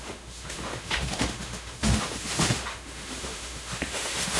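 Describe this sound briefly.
Unpacking noise: a cardboard box and styrofoam packing pieces being handled and shifted.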